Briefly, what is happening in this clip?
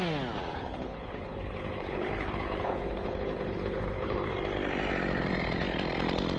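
Two-stroke chainsaw revved several times, its pitch rising and falling with each blip of the throttle, running more slowly in between.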